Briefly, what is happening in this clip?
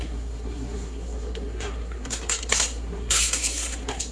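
Irregular clicks and clinks of dishes, utensils and crab shells being handled during a meal of steamed crab.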